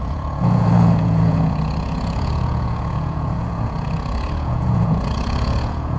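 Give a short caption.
Toro Power Clear 518 ZR single-stage snowblower's small engine running.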